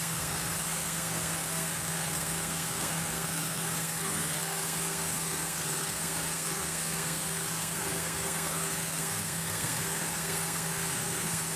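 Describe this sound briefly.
Band sawmill machinery running steadily: a constant low hum with a high hiss, unchanging throughout.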